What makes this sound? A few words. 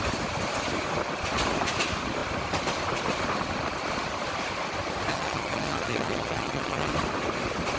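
train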